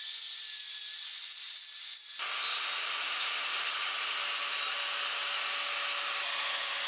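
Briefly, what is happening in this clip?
Angle grinder fitted with a wire cup brush, running against a bicycle frame tube to strip paint and rust, with a steady motor whine under the scraping. The sound shifts abruptly a few times.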